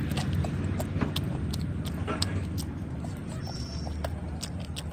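Close-up eating sounds: biting and chewing into a fried piece of food, with irregular wet mouth clicks over a steady low background rumble.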